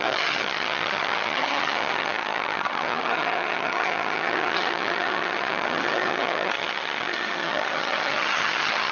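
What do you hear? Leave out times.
Ice hockey game sounds: skates scraping the ice, sticks and puck knocking against each other and the boards, and indistinct shouts from players.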